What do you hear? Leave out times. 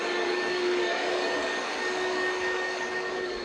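Oreck XL2 upright vacuum cleaner running continuously, with a steady motor whine over the rush of air.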